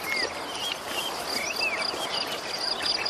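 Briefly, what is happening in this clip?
Crickets chirping in a steady, evenly pulsed high run, with short bird calls mixed in.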